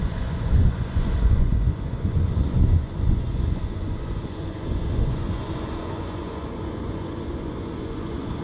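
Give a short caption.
Kubota DR6130SX combine harvester running while it cuts rice, a steady machine hum under heavy wind buffeting on the microphone.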